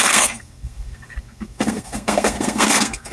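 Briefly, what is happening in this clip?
Makeup items being handled and sorted: soft rustling and light clicks in irregular bursts.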